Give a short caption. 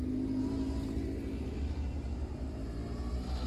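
Engines of Seven-style club racing cars with side exhausts idling and blipping as they roll past at low speed one after another.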